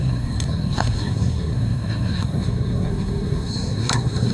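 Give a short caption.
Screwdriver clicking and knocking against the metal linkage of a van's outside door handle.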